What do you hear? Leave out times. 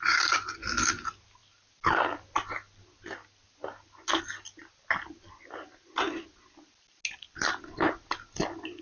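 Crunching and chewing of peeled sugarcane pieces, close to a clip-on microphone.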